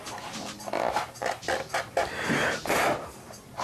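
A man's breathing at close range, with one loud, sharp breath about three seconds in.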